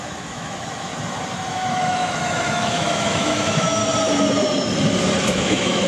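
Southeastern Class 465 Networker electric multiple unit running into a station and slowing as its coaches pass close by. The running noise grows louder, and a whine falls steadily in pitch as the train brakes.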